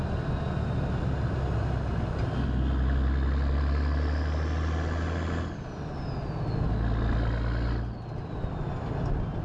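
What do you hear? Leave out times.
Nissan TD42 4.2-litre straight-six turbo-diesel with a T3/T4 turbo, heard right at the tip of its 3-inch exhaust with a single small muffler while driving.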